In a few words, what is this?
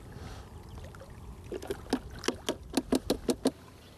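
plastic container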